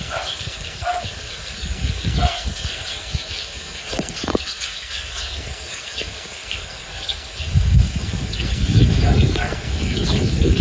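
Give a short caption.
Outdoor ambience.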